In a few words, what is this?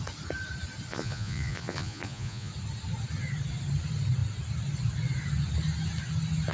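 engine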